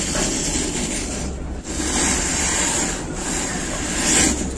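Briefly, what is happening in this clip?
Stainless steel melon baller scooping and cutting through kinetic sand in a plastic tub: a gritty scraping hiss that swells with each stroke and drops in short pauses between strokes.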